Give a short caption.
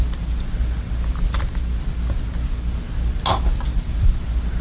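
Scattered light clicks and taps of plastic and metal parts as a chainsaw recoil starter pulley is seated in its plastic housing and worked at the hub with a screwdriver.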